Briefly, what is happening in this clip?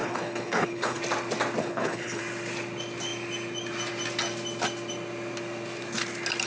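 Clicks and metal clacks from a hand-operated bench press setting brass eyelets into a boot's leather upper, coming in clusters with short pauses between, over a steady hum.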